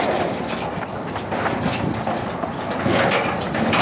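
Old metal playground merry-go-round being spun by hand: a steady rolling rumble with a few light knocks.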